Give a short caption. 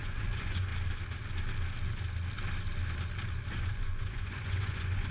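Single-engine light aircraft's piston engine and propeller running steadily.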